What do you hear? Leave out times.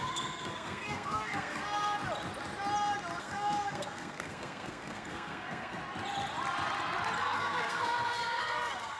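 Ultimate frisbee players calling and shouting to each other on an indoor court, with running steps and shoe squeaks on the wooden floor, echoing in a large sports hall.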